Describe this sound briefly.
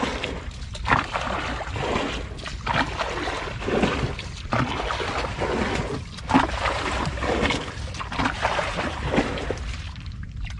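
Plastic bucket bailing water out of a shallow muddy pond.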